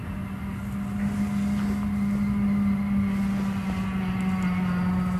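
ST44 (M62-type) diesel locomotive's two-stroke V12 engine running as the train approaches, a steady low drone that grows louder over the first few seconds.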